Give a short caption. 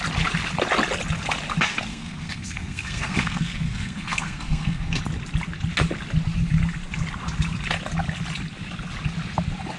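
Water splashing and trickling as people wade and dig by hand for lokan mud clams, with scattered sharp clicks and knocks throughout.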